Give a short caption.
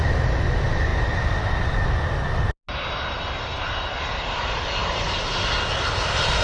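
Twin-engine jet airliners taking off at full thrust.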